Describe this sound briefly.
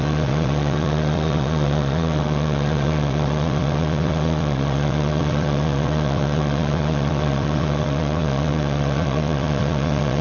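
Airplane cabin noise in flight: a steady drone of engines and rushing air, with several steady hum tones under it.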